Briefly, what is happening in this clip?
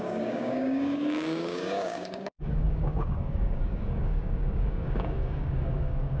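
Car engines revving and accelerating, with the pitch rising and falling several times.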